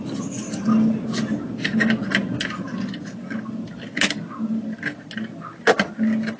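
Light plastic and metal clicks and knocks as an Xbox console's optical disc drive is handled and set into the opened console chassis. There is a sharp click about four seconds in and another near six seconds.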